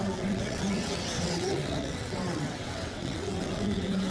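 Indistinct talking over a steady background of RC buggies racing on an indoor track.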